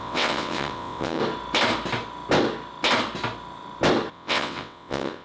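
A rapid series of about a dozen sharp knocks, unevenly spaced at roughly two a second, stopping shortly before the end.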